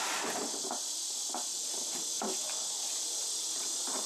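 Steady high-pitched drone of summer insects, with a few light knocks as hard plastic playhouse panels are handled, two of them louder, about a second apart.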